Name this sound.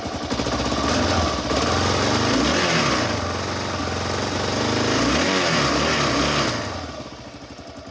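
motorcycle engine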